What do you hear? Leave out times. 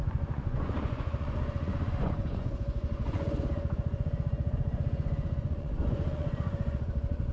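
Royal Enfield Classic 350's single-cylinder engine running at low speed, with a steady, even pulse.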